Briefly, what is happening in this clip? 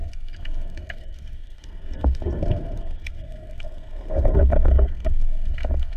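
Muffled underwater noise through a speargun-mounted action camera's waterproof housing: low rumbling water rush that swells and fades as the diver swims over a rocky seabed, with occasional sharp clicks.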